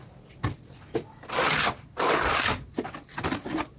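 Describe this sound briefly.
Electric drill with a mixing paddle stirring mortar mixed with fine gravel, running at a steady whine.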